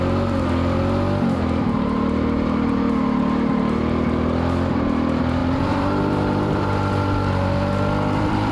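Drift kart's 225cc engine running hard, heard from on board the kart, the revs dipping and then rising to a higher steady pitch in the second half.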